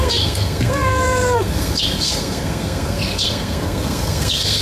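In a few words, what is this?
cat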